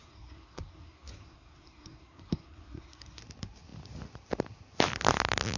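Rustling and handling noise: scattered light taps and scrapes, then a louder crinkling rustle lasting about a second, about four and a half seconds in.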